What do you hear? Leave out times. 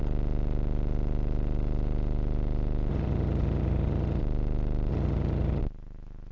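Steady low electrical hum with many overtones, the kind left on a film transfer that has no soundtrack.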